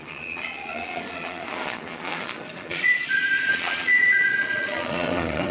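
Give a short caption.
Ichibata Electric Railway train running with metal wheel squeal.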